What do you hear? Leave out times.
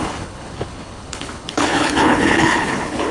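A blade slicing the packing tape along a cardboard shipping box's seam and the cardboard flaps being pulled open, giving uneven scraping, tearing and rustling.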